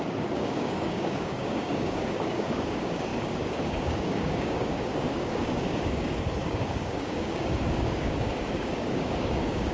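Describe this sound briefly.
Whitewater rushing steadily over a low stone spillway dam on a stream.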